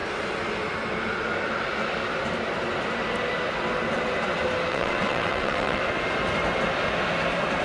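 Siemens Vectron electric locomotive pulling passenger coaches slowly through the station: a steady train rumble that swells gently, with a faint high whine that rises slightly in pitch.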